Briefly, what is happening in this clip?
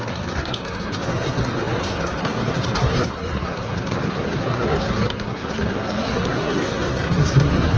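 Steady heavy rain falling.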